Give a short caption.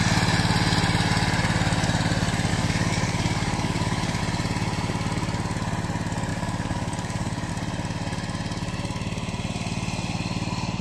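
Power tiller's single-cylinder diesel engine running steadily under load as its rotavator churns through flooded paddy mud.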